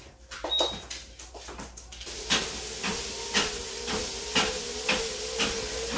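Home treadmill: a short high beep about half a second in, then the motor starts about two seconds in with a steady whine, and footsteps fall on the moving belt at a walking pace of about two a second.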